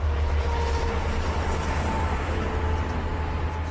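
Heavy highway traffic: a steady low rumble of passing vehicles with road noise, beginning to fade out near the end.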